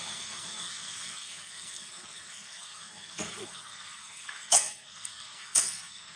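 Steady outdoor hiss, with a few short, sharp cough-like sounds about a second apart in the last couple of seconds.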